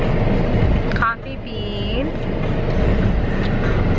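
Car cabin noise: a steady low rumble of engine and road, with a brief dip about a second in.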